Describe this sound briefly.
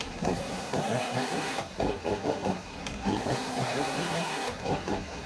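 Ryobi RCS3535A two-stroke petrol chainsaw, restarted warm without choke and running, its engine revved up and down over and over with quick throttle blips. It runs cleanly, fit for use but due a service.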